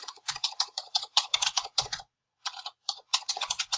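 Typing on a computer keyboard: a quick run of keystrokes, broken by a short pause a little over halfway through.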